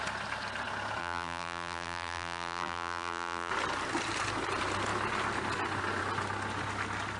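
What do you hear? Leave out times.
Range Rover Classic 4x4 driving slowly along a wet, muddy track: a steady low engine hum with tyres swishing through mud and water.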